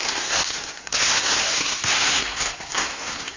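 Clear polythene wrapping crinkling and rustling as hands unwrap it from a ceiling fan's motor housing, in uneven loud stretches that die down near the end.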